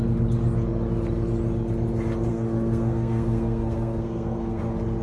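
Steady low mechanical hum, like an idling engine or running machinery, holding one even pitch throughout, with a couple of faint soft knocks.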